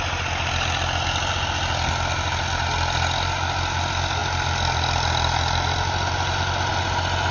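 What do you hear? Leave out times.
Diesel tractor engines running steadily under load as they pull tine cultivators through tilled soil.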